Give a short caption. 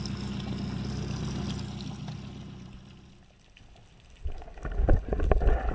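Steady motorboat engine drone, a low hum with its overtones.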